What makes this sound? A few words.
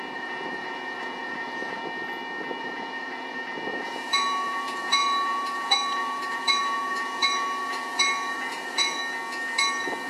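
crossing bell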